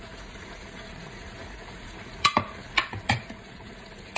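Wok of pork and chicken adobo in soy-vinegar liquid cooking on the stove with a steady low sizzle. From about halfway in come a few sharp clatters of the plate and wooden spoon against the wok as stirring begins.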